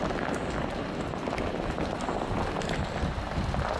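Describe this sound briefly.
Small hail and rain pelting a patio and outdoor furniture: a dense, steady patter broken by many sharp ticks of hailstones striking.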